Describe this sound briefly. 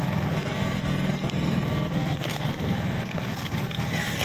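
Vehicle engine running steadily at cruising speed with road noise, heard from inside the moving vehicle: an even, low drone that holds throughout.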